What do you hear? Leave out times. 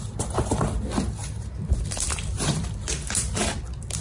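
Slime being stretched, folded and squeezed by hand, giving irregular sticky pops and crackles.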